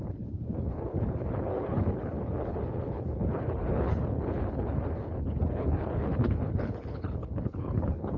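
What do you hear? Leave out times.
Wind buffeting the camera's microphone: a low rumbling that swells and dips in uneven gusts.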